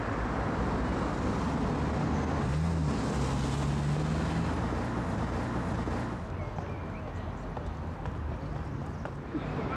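Road traffic: a steady rush of passing cars, with a louder vehicle engine note between about two and four seconds in. The traffic noise drops away noticeably about six seconds in.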